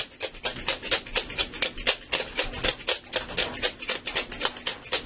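Pepper mill grinding cracked pepper: a fast run of dry, crunchy clicks, several a second, without a break.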